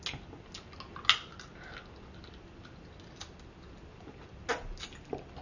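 Close-up eating sounds from snow crab legs: a few scattered wet clicks and smacks, with two louder sharp snaps about one and a half seconds in and near the three-quarter mark.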